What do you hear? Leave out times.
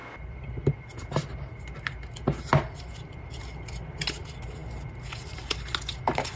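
Hands handling iPhone packaging: scattered sharp clicks, taps and light scraping of paper and cardboard as the cable's wrap is peeled off.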